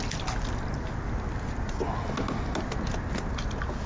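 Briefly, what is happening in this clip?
Steady low rumble over the water.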